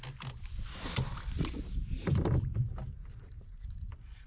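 Knocks and rustling of gear in a canoe as a hooked trout is reeled in on a spinning reel, with a few sharp knocks, the loudest about two seconds in.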